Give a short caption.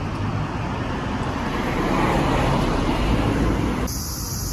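Outdoor street ambience.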